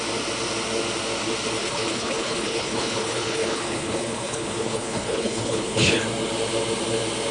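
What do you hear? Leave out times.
Hot air rework station blowing steadily, a continuous hiss with a faint hum, while capacitors are reflowed into place in flux.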